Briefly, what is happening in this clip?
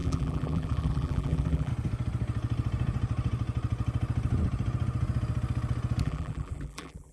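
Bajaj Pulsar NS200 single-cylinder motorcycle engine running steadily under the rider.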